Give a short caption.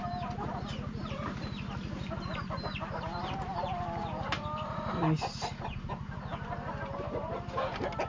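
Chickens clucking and calling in a coop, many short calls overlapping all the way through, over a steady low hum.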